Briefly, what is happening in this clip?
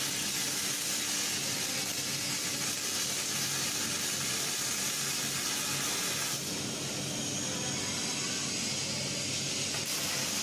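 Robotic MIG welding arc on a forklift mast: a steady hiss over a steady low hum.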